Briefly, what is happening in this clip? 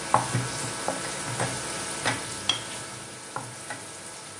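Hot mustard oil sizzling steadily in a frying pan as fried potato halves are lifted out with a wooden spatula, with several sharp taps of the spatula spread through.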